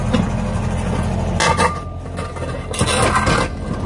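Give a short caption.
Diesel engine of a Kubota excavator running steadily while its hydraulics turn an auger boring into soil.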